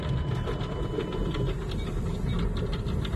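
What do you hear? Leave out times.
Sonny's tunnel car wash heard from inside a car: a steady rumble of the wash equipment, with cloth strips slapping and rubbing over the car and water spraying on the glass.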